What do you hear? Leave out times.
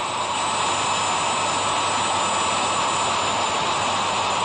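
Stone bridge saw's large circular diamond blade cutting through a marble block under a water spray: a steady, loud grinding whine with thin high tones over it.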